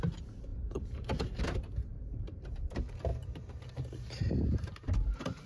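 A vehicle's engine running with a steady low rumble, with scattered knocks and clicks over it and a louder clunk about four and a half seconds in.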